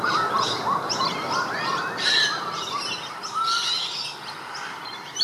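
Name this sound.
bird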